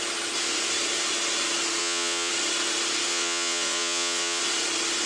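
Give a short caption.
Food processor motor grinding a thick chickpea falafel mixture, a loud grinding noise.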